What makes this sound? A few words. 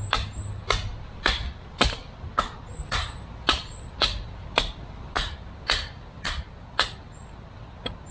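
wood chopping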